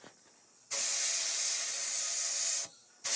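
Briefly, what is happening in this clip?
Abrasive blasting in a sandblast cabinet: the blast gun's loud hiss of air and grit playing over a pressed-steel toy truck part.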